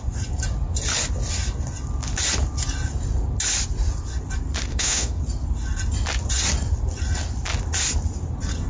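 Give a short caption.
A shovel repeatedly scooping and turning native clay soil blended with soil amendments.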